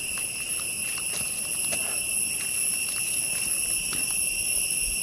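Insects keeping up a steady, shrill drone: one high-pitched tone with higher overtones, unbroken throughout, with faint scattered ticks beneath it.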